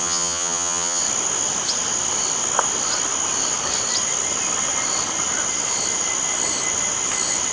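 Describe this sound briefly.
Steady chorus of insects, crickets among them: a continuous shrill trill with a fainter pulsing chirp beneath it.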